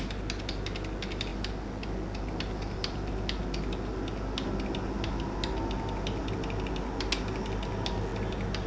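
Computer keyboard keys being pressed in short, irregular runs while text is edited, over a steady low hum.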